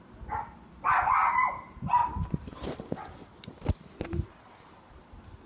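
A dog barking a few times, the loudest bark about a second in, followed by two sharp knocks near four seconds in.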